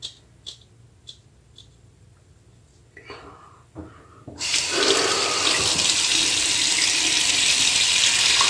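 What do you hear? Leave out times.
Straight razor scraping through lathered stubble in many short, irregular strokes with pauses between.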